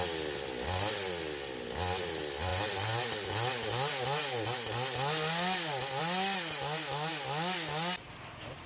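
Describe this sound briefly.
Power tool cutting into a block of rosewood, its motor pitch rising and falling as it bogs under load and frees up again.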